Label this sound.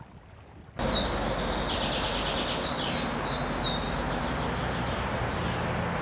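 bird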